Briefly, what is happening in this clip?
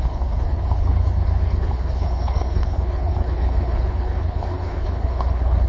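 GWR Intercity Express Train pulling out of the station past the platform.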